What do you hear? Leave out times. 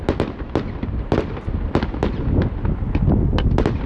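Aerial fireworks display.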